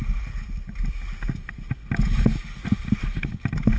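Wind buffeting an action camera's microphone during a ski descent, with the rumble of skis running over snow. Irregular sharp knocks from bumps in the run break through, loudest a little past halfway and near the end.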